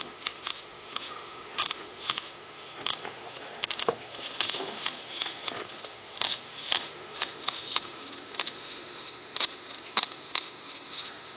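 Electric arc welder crackling and sputtering in short, irregular stop-start bursts while a seam is welded on a steel car exhaust muffler, over a steady low hum.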